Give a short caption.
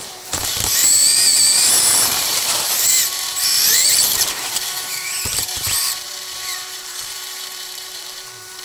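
Xray XB2 2WD buggy's 13.5-turn stock brushless motor whining, rising and falling in pitch with the throttle, with several sharp knocks from the chassis over the track.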